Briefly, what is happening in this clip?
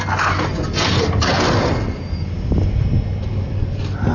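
Scrap metal being handled and tossed about.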